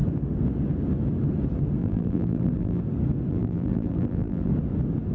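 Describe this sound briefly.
Steady low rumble of engine and airflow noise inside the passenger cabin of an Airbus A320 in the air just after takeoff, even and unbroken.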